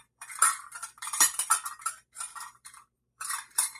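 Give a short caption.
Stainless-steel nested measuring cups clinking and rattling against each other as they are handled, in several short bursts of metallic clatter with a few single clicks in between.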